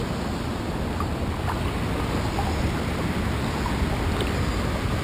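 A mountain river flowing, heard as a steady rushing hiss, with a few faint ticks.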